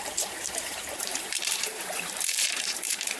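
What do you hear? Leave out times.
Water trickling steadily, with many small sharp clicks as pearls and shell are handled in an opened giant freshwater pearl mussel.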